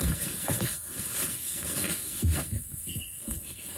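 A few soft, irregularly spaced low thuds on the floor, the loudest about two and a half seconds in, from a child moving on hands and knees across the floor toward the phone.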